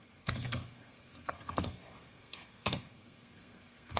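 Irregular keystrokes on a laptop keyboard as a command is typed into a terminal: about nine separate short clicks spread unevenly over a few seconds.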